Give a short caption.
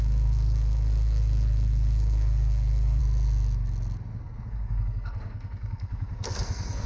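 Polaris Sportsman 570 ATV's single-cylinder engine running and revving as the steel plow blade pushes snow, with sharp knocks and scrapes from the blade.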